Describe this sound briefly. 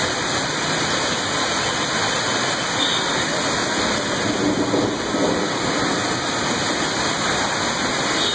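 Heavy monsoon rain falling steadily, an even hiss of rain and running water.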